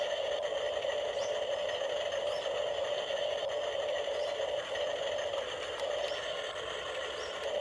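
Toy RC excavator's electric motors and gearboxes whirring steadily as it works its arm and tracks.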